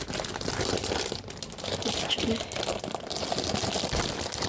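Plastic wrapping on a trading-card binder crinkling and crackling as hands grip and pull at it to open it, with a low bump about four seconds in.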